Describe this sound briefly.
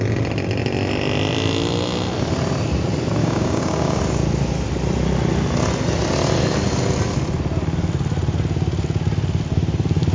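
Motorcycle engines running and revving on and off as riders weave slowly through a cone course.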